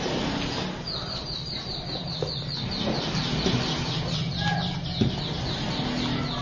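A bird's rapid high trill in the background, about eight short falling notes a second for some six seconds, over a steady low hum.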